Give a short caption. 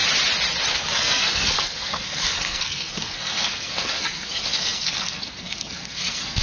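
Dry grass, vines and leaves rustling and crackling as a person pushes through dense vegetation.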